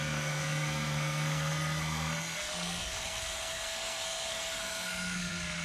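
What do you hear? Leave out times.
A compact Black+Decker cut-off tool's thin abrasive wheel cutting into aluminum boat framing: a steady high motor whine over a harsh grinding hiss, the whine sagging in pitch a few times as the wheel bites.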